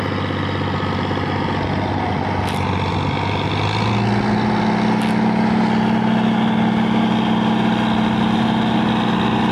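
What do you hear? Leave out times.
New Holland Al-Ghazi tractor's diesel engine working hard under heavy load, pulling a trolley of 208 wheat bags up an incline.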